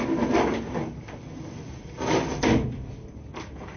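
Rustling and small knocks of hands at work, with one sharp knock about two and a half seconds in.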